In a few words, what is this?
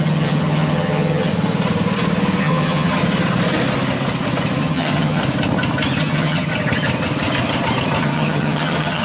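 engine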